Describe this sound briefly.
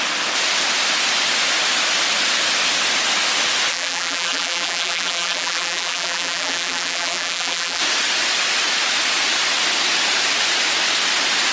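A river in flood pouring over a low dam and rushing through the trees below it: a steady, unbroken rush of water.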